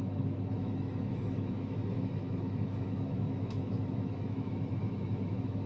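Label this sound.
knife chopping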